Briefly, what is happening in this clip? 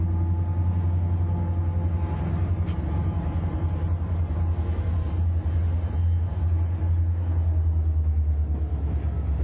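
Diesel locomotive engine running steadily as the train rolls by, a loud, deep drone with layered engine tones above it.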